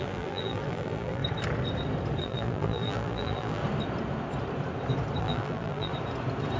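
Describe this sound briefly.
Steady low rumble of a vehicle driving along a paved mountain road, with short high squeaks coming and going.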